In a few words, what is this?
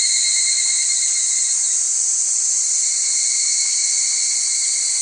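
insects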